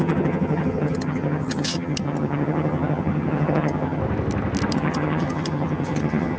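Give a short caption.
Boeing CH-47 Chinook twin-rotor helicopter flying close by, loud.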